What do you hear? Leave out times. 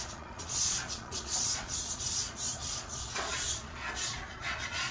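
A griddle scraper dragged in quick strokes across the steel cooking surface of a Blackstone flat-top griddle, clearing it after cooking.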